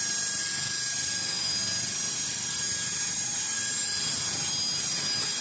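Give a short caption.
Spiral duct machine's motor-driven cutting disc grinding through the rotating sheet-metal spiral duct.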